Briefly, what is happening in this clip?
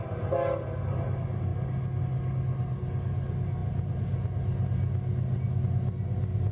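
Freight locomotive's air horn played in a long, varied sequence of long and short blasts, over the rumble of diesel engines and wheels clacking on the rails as the locomotives pass.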